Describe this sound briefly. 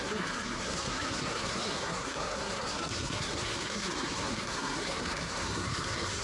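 Small mountain stream running over rocks, a steady rush of water.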